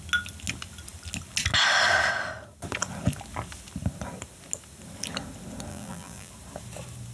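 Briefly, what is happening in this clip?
Close-miked chewing of raw seafood sashimi (horn conch, sea squirt and scallop), with wet, crunchy bites.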